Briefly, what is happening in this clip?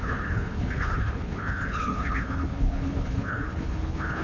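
Background soundtrack.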